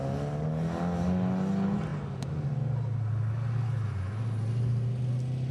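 Modified early Toyota Corolla's engine revving hard through a turn, its pitch rising for about two seconds, then dropping back and holding steady as the car pulls away.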